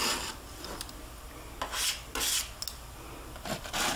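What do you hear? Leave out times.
Palette knife scraping paint across a stretched canvas: scattered short scrapes and taps.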